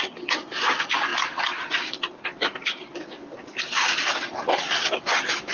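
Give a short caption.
Close-miked eating.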